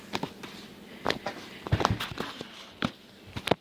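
Slime stretched and squeezed between the hands, giving a string of sharp, irregular pops and clicks, loudest about halfway through and just before the end.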